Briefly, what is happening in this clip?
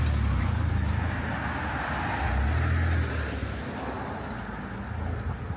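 A car driving past on the street.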